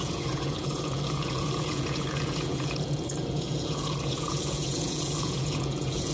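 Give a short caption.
Handheld milk frother running, its whisk churning liquid in a stainless steel cup: a steady small-motor hum under a watery rush.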